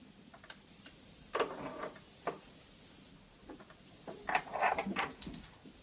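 Clicking and clattering of a SureFlap cat flap as a cat works it: a few sharp clicks early on, then a busier run of clicks and knocks from about four and a half seconds in.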